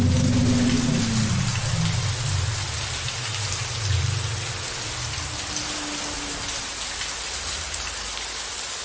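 Steady rain from a thunderstorm recording, with a deep low rumble that is loud at the start and fades away over the first four seconds or so.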